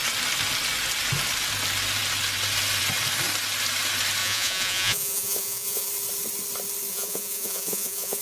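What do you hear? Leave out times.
Beef steaks sizzling in hot oil and melted butter in a frying pan, a dense steady hiss while they are basted with a spoon, with a few light knocks.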